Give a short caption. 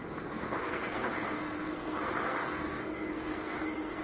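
Electric arc welding on a steel pipe-to-flange joint.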